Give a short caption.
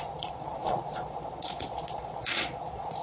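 Scattered small clicks and taps from plastic makeup tubes being handled and dabbed onto slime.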